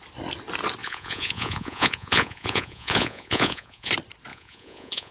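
Plastic coal sack rustling and crackling as its torn flap is pulled open, with a run of sharp clicks and clinks about one to three and a half seconds in as a hand rummages among lumps of eco-pea coal.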